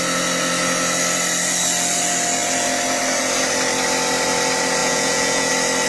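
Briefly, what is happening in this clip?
CNC wood-turning lathe spinning and cutting a wooden blank, a loud steady machine hum with several whining tones that shift in pitch a few times.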